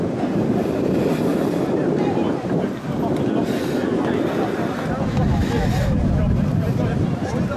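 Wind buffeting the microphone, with a low rumble that strengthens about three-quarters of the way in, under distant voices of players and spectators.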